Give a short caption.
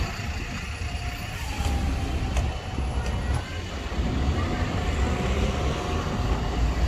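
Road traffic on a busy town street.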